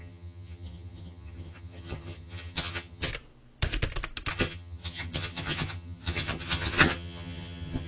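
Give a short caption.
Typing on a computer keyboard.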